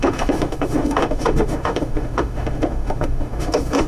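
Machine embroidery running: a steady low hum with irregular sharp clicks, a few a second.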